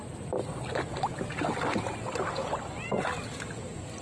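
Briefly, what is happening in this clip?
Small splashes and drips of water as a fishing net is paid out by hand from a wooden boat into the river.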